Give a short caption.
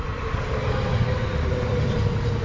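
Pesa Elf II electric multiple unit passing close by.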